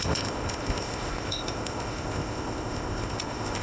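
Metal climbing hardware, carabiners and cams on a harness rack, clinking in a few scattered light clicks over a faint low rumble.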